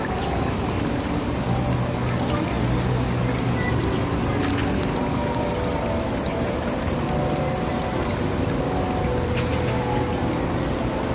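Steady insect chorus: several high, even buzzing tones running without a break, over a low steady hum.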